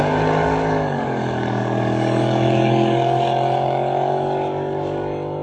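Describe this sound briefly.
Racing drag boat's engine at full throttle during a run down the course.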